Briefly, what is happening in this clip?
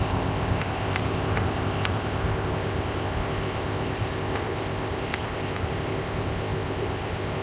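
Steady cockpit noise of an Airbus A330-300 on the ground: engine and airflow hum with a low rumble.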